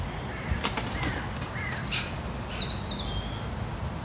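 Small birds calling in woodland: a few short chirps and quick trilling phrases, clustered in the first half to three seconds, over a low steady rumble.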